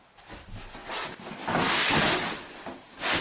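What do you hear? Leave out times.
Hand tool striking fasteners into the wood framing to secure a PVC shower pan liner: sharp single blows.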